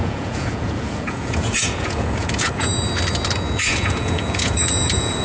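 Steady low rumble of a car cabin at highway speed, tyre and engine noise, with a few short faint clicks and a thin high ringing tone in the middle.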